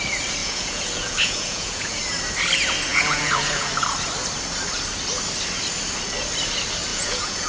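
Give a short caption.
Rainforest ambience busy with calls from many different birds: chirps, whistles and sweeps overlapping.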